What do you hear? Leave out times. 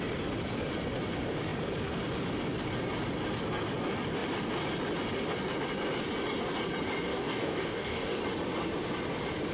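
CSX freight train of tank cars, covered hoppers and boxcars rolling past close by: a steady, loud rumble of steel wheels on the rails.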